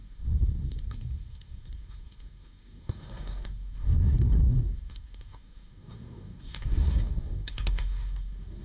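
Scattered clicks of a computer mouse and keyboard, with a few soft, low-pitched swells of noise between them, the loudest about three and a half seconds in.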